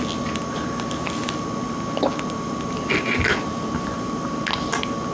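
Newborn baby's small wet mouth sounds: a few soft, short clicks and smacks, over a faint steady whine.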